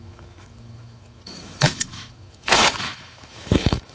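A sharp crack, then under a second later the louder blast of a Browning Maxus shotgun with a short echo: the shot that drops a Rio Grande gobbler at the decoy.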